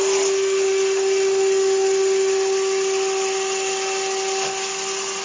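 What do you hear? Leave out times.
Henry canister vacuum cleaner running steadily.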